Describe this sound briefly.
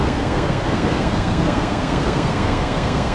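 Steady rushing of a tall waterfall, about 60 metres high, pouring into its plunge pool.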